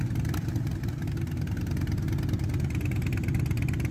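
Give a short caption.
V-twin cruiser motorcycle engine idling steadily, a loud even rumble.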